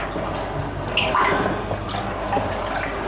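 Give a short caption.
Water sloshing and splashing in irregular bursts as people wade through a flooded, brick-arched mine tunnel.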